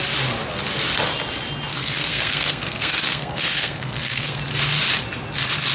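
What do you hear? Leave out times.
Bubble wrap and a thin plastic bag crinkling and rustling in irregular bursts as a camera is unwrapped by hand, over a low steady hum.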